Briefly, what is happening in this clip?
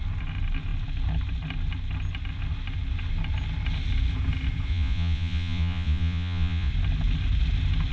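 Wind rushing over the microphone of a wing-mounted action camera on a hang glider in flight.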